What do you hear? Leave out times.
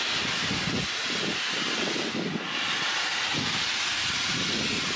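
Flying Scotsman, an LNER A3 three-cylinder steam locomotive, letting off steam.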